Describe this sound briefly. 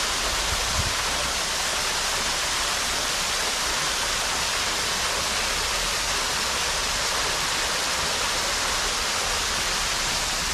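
Artificial rock waterfall: water pouring and splashing steadily into a shallow pool and spilling over a stone ledge.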